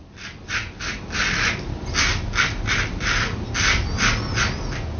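Stainless steel double-edge safety razor (Alpha Shaving Works Outlaw Evolution) scraping through lathered stubble on the chin and jaw, in short repeated strokes of about two a second.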